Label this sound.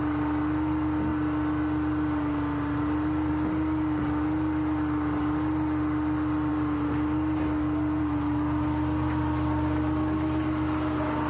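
excavator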